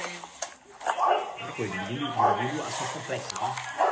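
Police officers' voices on body-camera audio, with a call of "watch out" among them.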